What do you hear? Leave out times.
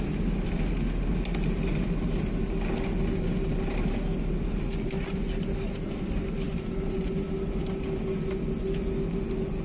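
Airliner landing, heard from inside the cabin: a steady roar of engines and rushing air.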